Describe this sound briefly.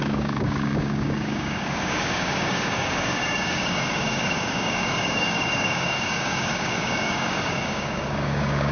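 Fire-brigade helicopter running steadily, its low rotor drone over engine noise.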